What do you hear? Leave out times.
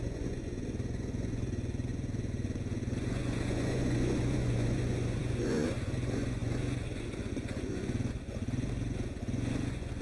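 Suzuki LT-Z400 QuadSport ATV engine running under way on a gravel trail, its revs rising and falling with the throttle.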